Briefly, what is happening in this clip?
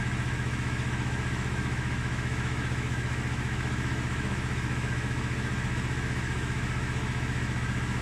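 Mountfield SP536ES mower's RM55 160cc single-cylinder petrol engine running steadily.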